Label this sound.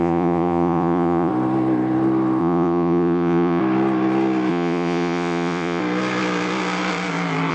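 boat engine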